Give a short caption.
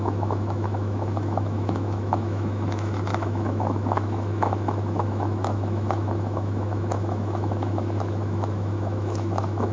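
Rabbits eating hay.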